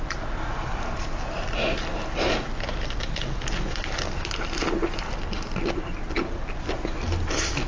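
Close-up chewing of a mouthful of lettuce wrap (ssam) filled with spicy pork bulgogi and rice: wet mouth clicks and soft crunches of the leaf, faint and scattered.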